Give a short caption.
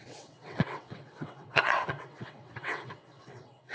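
A woman breathing hard.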